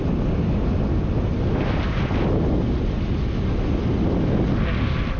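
Steady, heavy wind buffeting on the microphone over a running vehicle, the rush of travelling along a road.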